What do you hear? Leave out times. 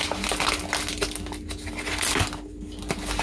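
Crinkling and rustling of a Pepperidge Farm Milano paper cookie bag as its folded top is handled and pulled open.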